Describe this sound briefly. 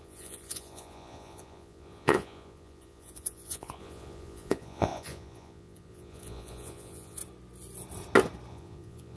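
Raw potato being cut into chunks by hand with a small knife over a plastic bowl.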